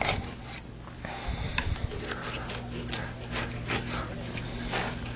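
A largemouth bass being turned over and cut with a fillet knife on a plastic cutting board: a series of short scrapes and clicks as the blade works in behind the head toward the backbone. Under it, a steady low hum from about a second in until near the end.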